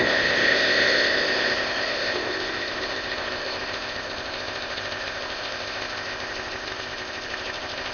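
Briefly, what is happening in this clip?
A model five-cylinder radial engine (Rudy Kouhoupt Radial 5) running on compressed air.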